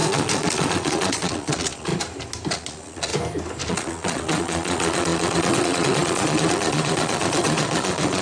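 CNY E900 computerised embroidery machine stitching a design at its slow speed setting: the needle runs with a rapid, even ticking that eases off briefly around two and a half seconds in, then picks up again. It is a test stitch-out after repair.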